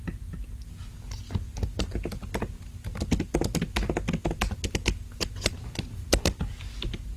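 Typing on a computer keyboard: a fast, uneven run of key clicks starting about one and a half seconds in and stopping near the end.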